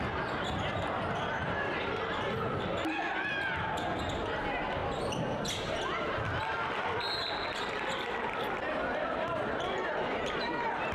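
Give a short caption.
Basketball game sound in a gym: a ball dribbling on a hardwood court among crowd chatter and shouting voices.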